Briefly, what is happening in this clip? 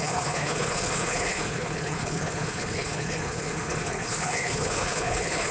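Tractor engine running steadily, driving the hydraulic pump for a forestry trailer's Cranab FC53DT crane.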